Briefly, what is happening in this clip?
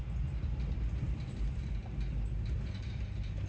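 Stagecoach London bus 13067 on the move, heard from inside the saloon.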